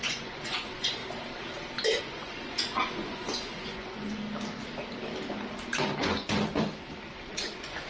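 Drinking glass and plastic water pitcher being handled, clinking and knocking, with gulps of water being drunk. A sharp knock comes about two seconds in, and a quick run of knocks follows near seven seconds as the vessels are set down on the table.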